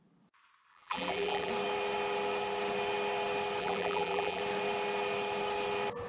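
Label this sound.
table saw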